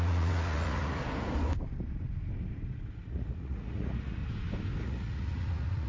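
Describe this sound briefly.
2007 Kenworth dump truck's diesel engine running.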